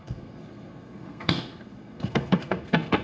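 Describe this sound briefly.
Stainless steel stockpot and its lid clattering on a glass-top electric stove: one sharp knock.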